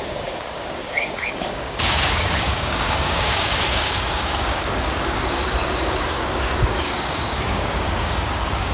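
Field insects trilling in a steady high continuous note over a low rumble, both starting abruptly about one and a half seconds in; before that, only faint ambience with a couple of short chirps.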